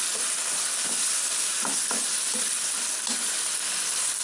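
Beef, onion and teriyaki sauce sizzling in a nonstick frying pan as a wooden spatula stirs it, with short scrapes and taps of the spatula against the pan now and then.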